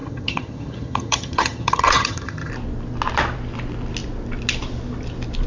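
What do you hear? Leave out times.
Steamed blue crab shells being cracked and picked apart by hand, with chewing: scattered sharp cracks and clicks.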